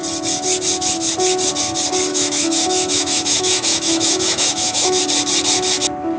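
Fine pink P1500 sandpaper rubbed back and forth by hand over the clear-coated metal body of a 1/43 scale model car, flatting the clear coat. Quick, even strokes, about four a second, stopping about half a second before the end.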